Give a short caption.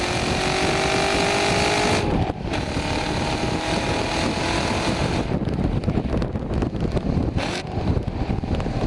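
Chevrolet Corvette C7 Grand Sport's 6.2-litre LT1 V8 heard from inside the cabin under hard track driving, its pitch climbing again and again as it pulls through the revs.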